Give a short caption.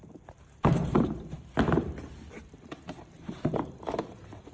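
Air Max Scorpion sneakers being handled and set down on a cardboard shoebox. There are a few sharp knocks and thumps.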